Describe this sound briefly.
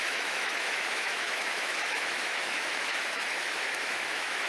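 Large crowd giving a standing ovation: dense, steady applause.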